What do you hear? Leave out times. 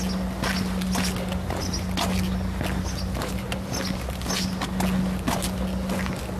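Footsteps of a person walking on brick paving, with a bird chirping repeatedly in short high notes through most of the stretch and a steady low hum underneath.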